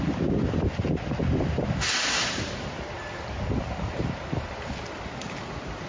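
The tilting hood of a Volvo semi-tractor being pulled forward and swung open: a run of low knocks and clunks for about two seconds, then a short hiss.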